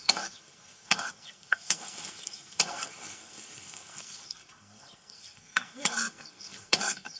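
Metal spoon stirring thick maize-flour dough in a metal pot, scraping and clacking against the pot's sides and rim in irregular strokes.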